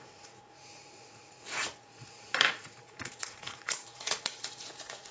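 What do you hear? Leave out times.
A trading-card pack box being handled and opened by hand.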